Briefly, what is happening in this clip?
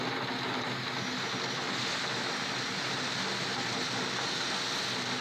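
Heavy rain falling outside and striking the window glass.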